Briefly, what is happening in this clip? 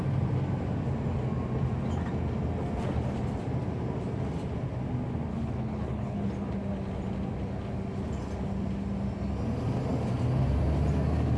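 Caterpillar C13 ACERT diesel engine of a NABI 40-foot transit bus, heard from on board as a steady engine drone.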